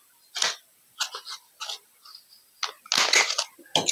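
Folded joss paper being handled: short crinkles and rustles with a sharp click about half a second in, and a louder burst of crackling paper near the end as the paper fan is pressed and spread open.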